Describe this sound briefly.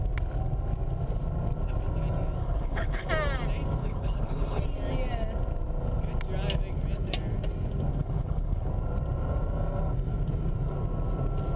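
Steady low rumble of a Subaru Impreza 2.5TS's flat-four engine and tyres on a snow-covered road, heard from inside the cabin.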